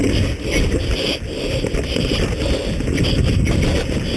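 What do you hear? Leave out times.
Wind buffeting the microphone, with the rattle and tyre noise of a mountain bike on rough ground.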